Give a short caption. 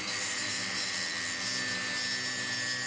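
A handheld rotary tool with a carbide burr starts up and grinds into a burnt hole in a circuit board, enlarging it to clear out the carbonised board material. It makes a steady motor whine over grinding noise.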